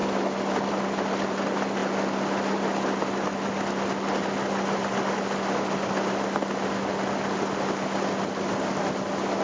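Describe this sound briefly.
Motorboat running at a steady speed: a constant engine hum under a steady rush of wind and water.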